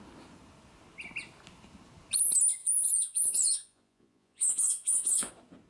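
Small soft rubber squeaky bath toys squeezed by hand, their squeakers giving high-pitched squeaks: a short one about a second in, a long wavering run of squeaks, then three quick squeaks near the end. Faint knocks of handling the toys at the start.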